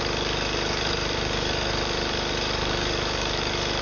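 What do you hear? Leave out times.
1994 Lister Petter AD1 single-cylinder air-cooled diesel engine driving a 5 kVA generator, running steadily at its constant governed speed of 3000 rpm.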